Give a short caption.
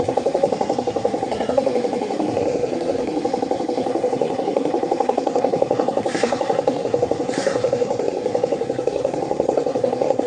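Freshly overhauled Toyota 2AZ-FE 2.4-litre four-cylinder engine idling steadily on a test run outside the car, a fast even pulse.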